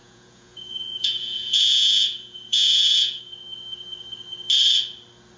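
Building fire alarm sounding during a brief test activation of its notification circuit from the panel: a steady high-pitched tone with loud blasts of about half a second each laid over it, stopping shortly before the end.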